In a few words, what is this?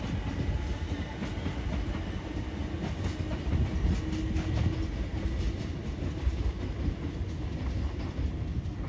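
train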